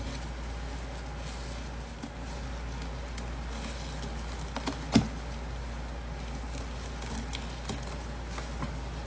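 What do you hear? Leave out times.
Sponges soaked in thick blue detergent paste being squeezed and kneaded by gloved hands in a stainless steel sink: wet squelching with scattered sharp crackles and pops.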